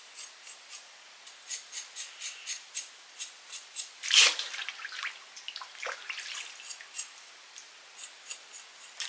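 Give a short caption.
Light splashing and dripping of stream water as something is rinsed in a shallow rock pool, with runs of short quick knife scrapes.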